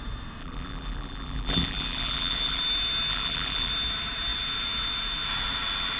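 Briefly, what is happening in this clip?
Aircraft turbine engines running with a steady high whine, heard from the cockpit as the plane rolls along the runway after landing.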